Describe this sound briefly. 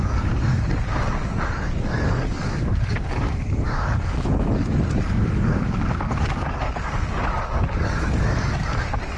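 Wind buffeting the camera microphone and tyres rolling over a dirt trail as an enduro mountain bike rides downhill, with frequent quick knocks and rattles from the bike throughout.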